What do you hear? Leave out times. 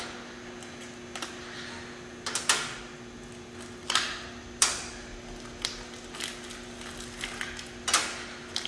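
Gloved hands unwrapping and handling new connecting rod bearing shells on a workbench: irregular light clicks and paper rustles, about a dozen, over a steady low hum.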